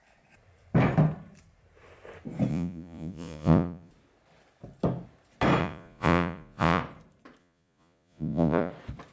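Mallet blows on wood: about eight heavy knocks at uneven intervals, three of them in quick succession in the middle. They come from driving a gouge into a birch burl and setting an iron holdfast over it.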